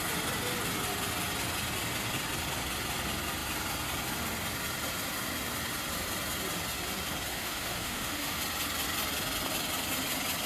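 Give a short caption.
Steam locomotive standing in steam on a turning turntable.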